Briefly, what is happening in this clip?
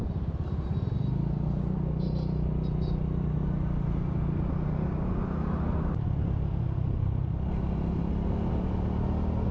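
Honda Winner X motorcycle's single-cylinder four-stroke engine running under way, its pitch shifting up and down several times with throttle and gear changes.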